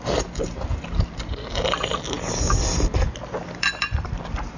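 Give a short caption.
Close-miked eating: biting into and chewing braised lamb colon, with wet mouth clicks, smacks and dull low knocks coming in irregular bursts.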